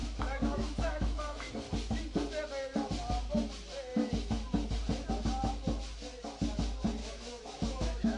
maloya au marche couvert de saint pierre
joueurs de maloya sur le marche de saint pierre de la reunion
St Pierre, Reunion, August 2010